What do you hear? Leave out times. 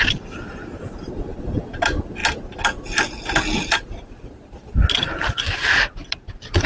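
Ceiling fan pull-chain switch clicking and its metal chain rattling, pulled several times in a row, over the fan's faint running.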